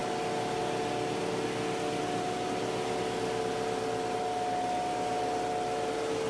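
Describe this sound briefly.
Ice plant machinery running steadily: a loud, constant mechanical hum with two held whining tones that dip and shift slightly now and then.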